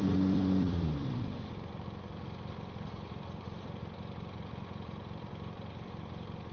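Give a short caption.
Riding lawn mower's small engine running at high throttle.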